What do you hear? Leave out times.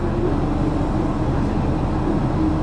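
Diesel railcar running, heard from inside the car: a steady engine hum mixed with rolling noise.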